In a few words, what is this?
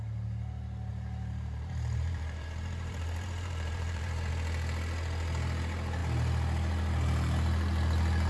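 tractor engine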